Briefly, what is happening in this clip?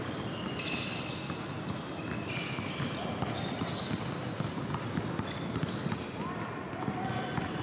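Several basketballs dribbling on a hardwood gym floor in many overlapping bounces, with short high squeaks of sneakers as players cut, echoing in a large gym hall. Voices are heard in the background.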